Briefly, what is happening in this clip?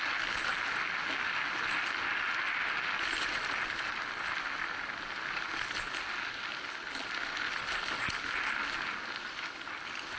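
Electric bike riding over a dirt forest trail: a steady rushing ride noise with frequent small rattles and clicks from the bike as it runs over the bumpy ground.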